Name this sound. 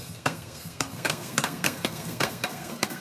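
forging hammer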